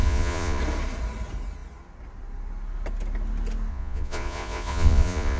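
Starter cranking the 1.9 common-rail diesel engine of a 2003 Vauxhall Vivaro/Nissan Primastar van. It fires but won't keep running: it starts and stalls straight away. There is a loud spell at first, a dip about one and a half seconds in, and a second loud spell near the end.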